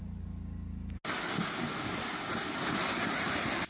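A steady low motor hum that cuts off abruptly about a second in, followed by loud wind rushing over the microphone with a few knocks and thumps, which stops suddenly near the end.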